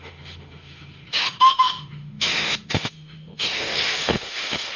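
Compressed-air blow gun fired in three hissing blasts, the last the longest, with a brief high whistle just before it. The air is blowing dirt off the engine parts before the valve cover is fitted.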